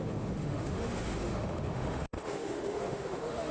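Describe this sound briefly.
Riding noise recorded on a moving motorbike: wind rushing over the microphone with the engine running underneath.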